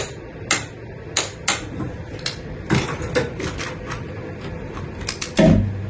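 Urceri click-type torque wrench tightening a 14 mm bolt: scattered ratchet ticks as the handle is worked back and forth, then one louder click with a thump about 5.4 seconds in, the wrench releasing at its set torque of 33 lb-ft.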